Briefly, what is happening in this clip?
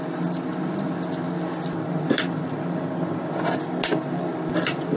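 Chef's knife chopping vegetables on a wooden cutting board: a quick run of about ten chops.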